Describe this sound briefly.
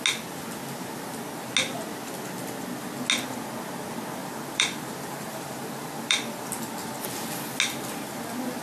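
iPhone VoiceOver's page-loading tick.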